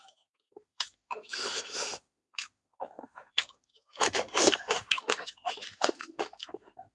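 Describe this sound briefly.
A person eating fish and rice by hand close to the microphone.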